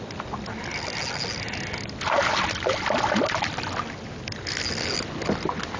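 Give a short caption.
Water splashing and lapping against the side of a boat in uneven spells.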